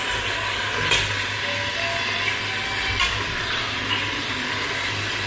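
Seasoned oxtail pieces sizzling as they brown in a pressure cooker pot while being flipped, with a couple of short sharp clicks as pieces are turned over.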